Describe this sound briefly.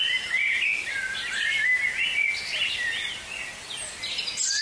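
Birds chirping and singing in bursts of quick, overlapping high notes, with short lulls between the bursts.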